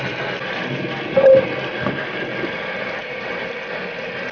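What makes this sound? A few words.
food chopper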